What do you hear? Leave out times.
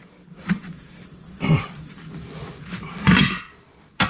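Steel tire irons clanking against a steel tractor wheel rim and a manual tire changer as the bead of a new tractor tire is levered onto the rim.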